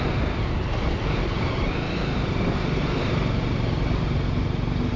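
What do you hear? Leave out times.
TVS Apache RR 310's single-cylinder engine running steadily as the motorcycle rides at low speed, heard from the rider's position with a constant drone of engine and road noise.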